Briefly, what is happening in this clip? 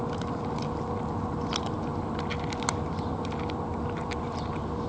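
Two cats crunching dry kibble from plastic bowls, heard as small irregular crunching clicks. Under it runs a steady low rumble and a faint steady hum.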